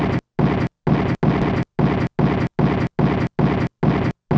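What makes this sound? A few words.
noise bursts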